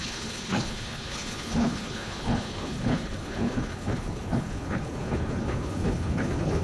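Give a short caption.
Hunslet Austerity 0-6-0 saddle tank steam locomotive moving slowly past at close range: steam hissing and wheels and rods knocking over the rails.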